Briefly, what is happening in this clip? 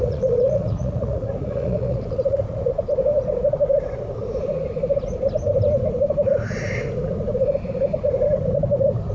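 Black grouse at a lek, bubbling without a break in a low, cooing warble. Several times, harsh hissing calls cut over the bubbling.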